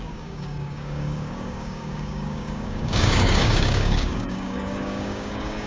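Seat Leon race car engine running steadily at speed, its pitch creeping up slightly near the end. A loud rushing hiss lasting about a second cuts in midway.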